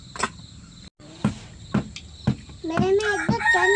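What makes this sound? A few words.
rooster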